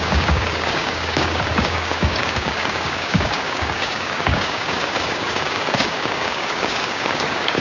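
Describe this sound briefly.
Steady heavy rain falling, with scattered sharp drips and taps.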